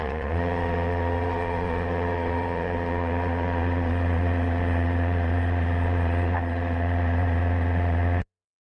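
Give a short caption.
Bobcat Toolcat 5600 utility machine's diesel engine running steadily with a deep hum while it works a grapple on a log.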